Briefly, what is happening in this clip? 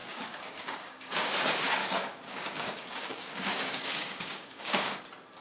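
Crumpled brown kraft paper crinkling and rustling in irregular bursts as kittens pounce on it and burrow through it, with a brief lull late on.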